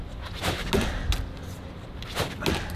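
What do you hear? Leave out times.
Lacrosse ball thrown hard against a concrete wall and caught back in the stick, over and over.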